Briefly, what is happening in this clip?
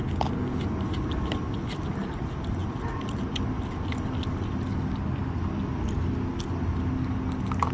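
A raccoon crunching and chewing dry kibble from a metal bowl close by, a steady stream of small irregular clicks and crunches over a steady low hum.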